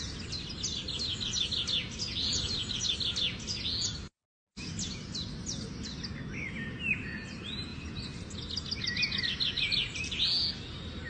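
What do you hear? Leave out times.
Songbirds chirping.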